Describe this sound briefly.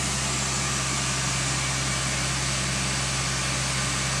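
A work truck's engine idling, a steady low hum that does not change.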